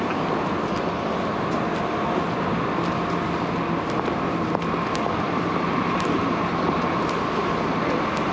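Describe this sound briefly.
Downtown street ambience.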